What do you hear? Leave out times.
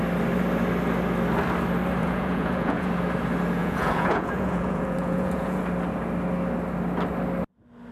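Sumitomo SH240 tracked excavator's diesel engine running steadily while its bucket tears through scrub, with branches cracking and snapping now and then.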